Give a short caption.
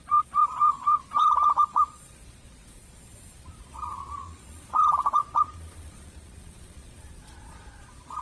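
Zebra dove (perkutut) singing: repeated bouts of quick, rolling staccato coos.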